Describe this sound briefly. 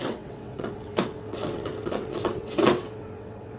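Kitchenware clattering as it is handled: a run of knocks and clinks of metal pots and containers.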